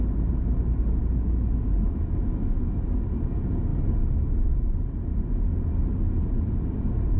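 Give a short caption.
Car driving along at a steady pace, with a continuous low rumble of engine and tyres on the road.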